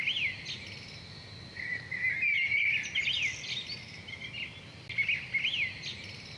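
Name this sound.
bird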